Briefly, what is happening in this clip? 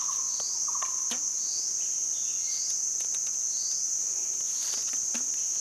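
Forest insects drone steadily at a high pitch, with a run of short falling chirps repeating over them.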